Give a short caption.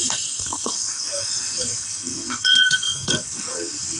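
Cutlery clinking against a plate: a handful of sharp, briefly ringing clinks.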